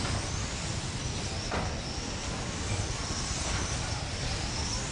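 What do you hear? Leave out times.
Small electric RC racing cars lapping a carpet track, their motors whining high and wavering up and down in pitch over a steady low rumble.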